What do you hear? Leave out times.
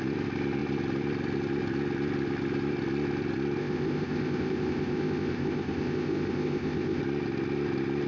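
Turbocharged Suzuki Hayabusa 1300 inline-four drag bike engine.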